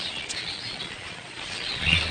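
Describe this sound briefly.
Small birds chirping and calling faintly throughout.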